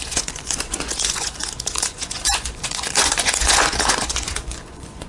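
Foil trading-card pack wrapper being torn open and crinkled by hand, an irregular run of crackles that is loudest about three to four seconds in, with one sharp snap about halfway through.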